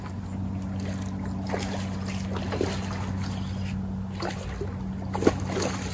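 A steady low engine hum, with faint scattered clicks and one sharper click about five and a half seconds in.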